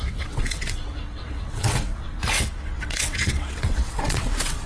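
Shrink wrap on a trading-card hobby box crinkling and tearing as hands work it open, in a run of short, sharp crackles.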